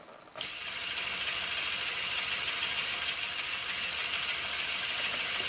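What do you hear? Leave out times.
Lego Technic pin coupling turning under a Lego electric motor: a steady whir with plastic parts clattering.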